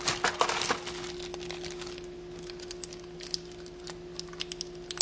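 A bag of alpaca silver jewelry crinkling as it is handled and opened one-handed, with small clicks of the metal earrings. The handling comes in bursts in the first second and again near the end, quieter between.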